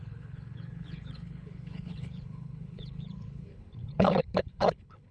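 A low, steady engine drone with faint bird chirps over it; about four seconds in, a few short, loud bursts break in.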